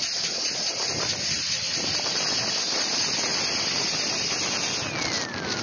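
Sea waves breaking and washing in among shoreline boulders: a steady rushing noise of surf.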